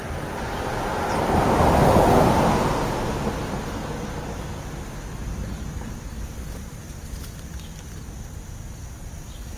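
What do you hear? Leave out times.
Outdoor wind rumble on the microphone.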